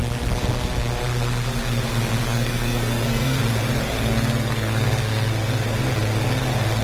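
A camera drone's electric motors and propellers, heard from on board: a steady, loud hum with a strong low note that shifts slightly in pitch, over a hiss of rushing air.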